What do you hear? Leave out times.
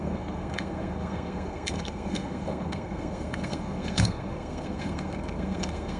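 Small sharp clicks and taps of metal tweezers on a smartphone's internal parts as flex-cable connectors and components are prised loose.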